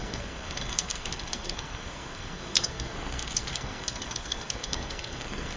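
Typing on a computer keyboard: faint keystroke clicks in short, irregular runs.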